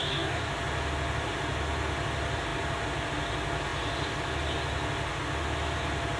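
Steady low rumble with a faint steady hum above it, a continuous machine-like drone that wavers slowly in its lowest part.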